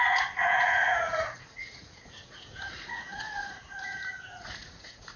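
A rooster crowing, one loud crow of about two seconds that falls in pitch at the end, followed about two and a half seconds in by a fainter crow lasting about two seconds.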